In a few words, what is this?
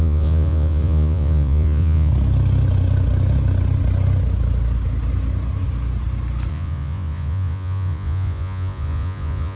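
car engine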